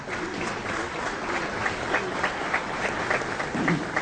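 Crowd applauding, many hands clapping together.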